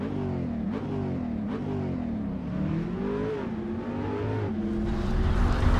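Car engine revving in several surges, its pitch climbing and falling again, then holding higher and steadier with a rising rush of noise near the end.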